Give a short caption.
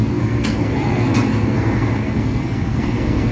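Steady low machine hum.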